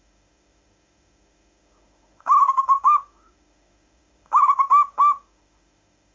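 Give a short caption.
Zebra dove (perkutut) singing.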